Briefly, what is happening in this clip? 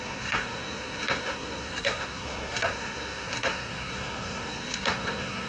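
Kitchen knife slicing garlic cloves on a plastic cutting board, the blade knocking the board with each cut.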